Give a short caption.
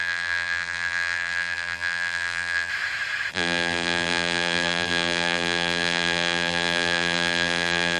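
F-16 fighter jet engines running on the ground.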